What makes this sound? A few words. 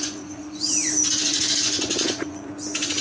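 sparrow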